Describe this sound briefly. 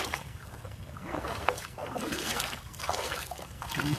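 Shallow water splashing and sloshing in irregular bursts as a bamboo plunge basket is worked into the muddy bottom and hands grope inside it for fish.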